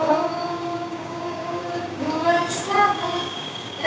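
A woman's voice chanting a prayer in a sung tone, holding long notes with slides in pitch between them.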